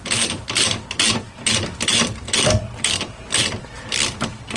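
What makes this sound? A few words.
ratchet wrench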